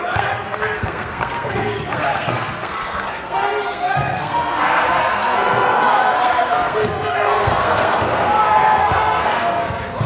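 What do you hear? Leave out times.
Basketball bouncing on a hardwood court during live play, with the voices of players and spectators in the arena.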